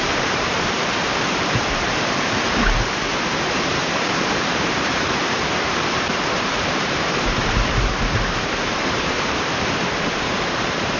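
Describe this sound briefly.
Small woodland waterfall and stream cascading over rocks: a steady rush of water.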